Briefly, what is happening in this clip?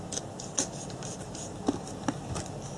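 Scattered small clicks, taps and scratches of hands handling a radio-controlled buggy's plastic parts and motor wiring, over a low steady hiss.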